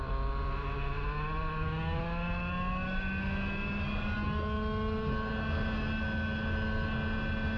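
Parilla SS20 100cc two-stroke kart engine heard onboard, revs climbing over the first few seconds as the kart pulls out of a corner, then held steady at high revs along the straight.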